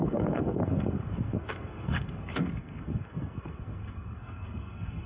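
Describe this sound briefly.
Footsteps on asphalt with handling noise and a few sharp clicks and knocks.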